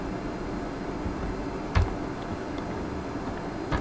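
Two short sharp clicks at a computer, one about two seconds in and a fainter one near the end, over a steady background hum.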